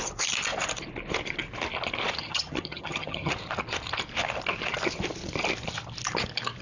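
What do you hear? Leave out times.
A person biting and chewing Korean blood sausage (soondae) close to the microphone: a steady run of wet chewing clicks and smacks.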